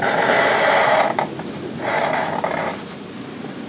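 Felt-tip permanent marker drawing on paper: a stroke of about a second, then a shorter one about two seconds in.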